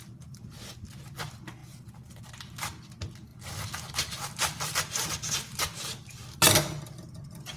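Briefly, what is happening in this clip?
Crisp red cabbage leaves being torn and peeled off the head by hand, with irregular crunching, crackling and sharp knocks against a plastic cutting board.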